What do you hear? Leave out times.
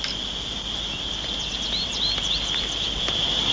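A steady, high chirring insect chorus.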